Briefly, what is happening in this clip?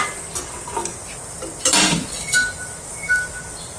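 Kitchen clatter at a stove: two sharp knocks of pots or utensils, with a few lighter clinks between them.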